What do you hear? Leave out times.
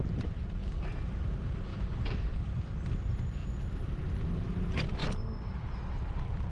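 Steady low rumble of vehicle and road noise, with scattered clicks and knocks.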